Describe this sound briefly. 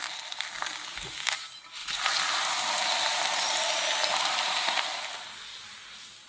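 Crepe batter sizzling in a hot rectangular pan.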